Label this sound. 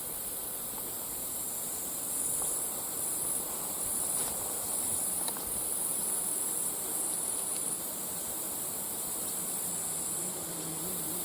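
insects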